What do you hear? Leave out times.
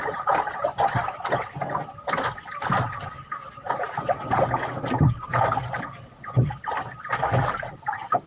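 Water slapping and crackling around a small wooden boat.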